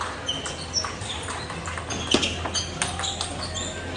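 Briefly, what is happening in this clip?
Table tennis balls clicking off bats and tables at irregular intervals.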